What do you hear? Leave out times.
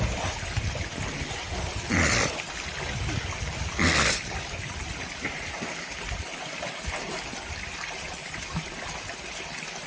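A mountain stream trickling over rocks into a pool.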